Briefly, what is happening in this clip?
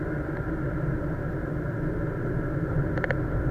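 Steady low rumble of a car driving, heard from inside the cabin.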